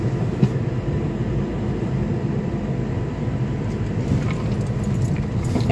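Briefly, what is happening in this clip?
Steady low engine rumble heard from inside a vehicle's cabin, with a few faint clicks.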